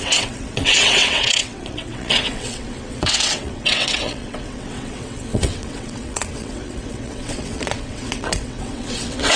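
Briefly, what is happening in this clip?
Plastic LEGO Technic pieces clicking and rattling as they are handled and fitted together: pins pressed into lift arms, a few short clatters of parts.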